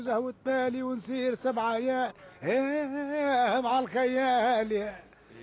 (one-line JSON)
{"title": "زنقة الشماعية, سوق البلاغجية, Tunis, Tunisie - Tunis - Souk", "date": "2017-06-14 11:00:00", "description": "Tunis\nAmbiance dans le Souk", "latitude": "36.80", "longitude": "10.17", "altitude": "28", "timezone": "Africa/Tunis"}